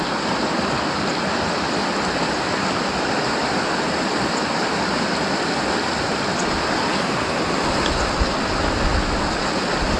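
Stream water running steadily, with wind gusting against the microphone in uneven low rumbles during the last few seconds.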